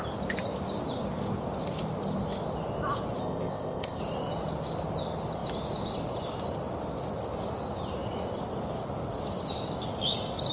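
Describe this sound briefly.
Birds chirping almost continuously over a steady background hiss, with a few short pauses in the calling and a few faint clicks.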